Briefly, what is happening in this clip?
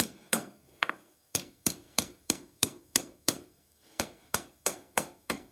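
Hand hammer striking red-hot half-inch round steel bar on an anvil, scrolling the bar's end over.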